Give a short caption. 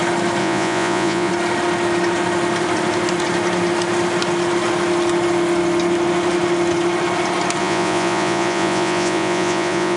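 A tractor-driven Valentini FR implement working the ground, heard as a steady mechanical din of engine and rotor.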